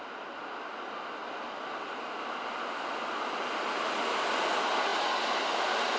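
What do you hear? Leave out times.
Kintetsu Series 21 electric train (9820 and 9020 series sets) passing through the station without stopping: the rail noise builds as it approaches, holds loud while the cars run past, and eases off as it goes away.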